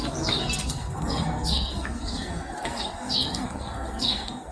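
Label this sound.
bird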